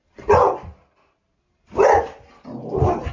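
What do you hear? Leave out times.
A pet animal calling: about six short, loud calls.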